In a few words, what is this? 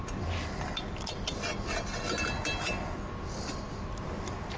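hand tools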